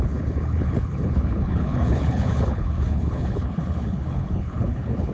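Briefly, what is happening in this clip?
Griffon 12000TD hovercraft running on its air cushion as it moves across the beach: a steady low rumble from its engines, propellers and lift fans, under a rushing of air, with wind buffeting the microphone.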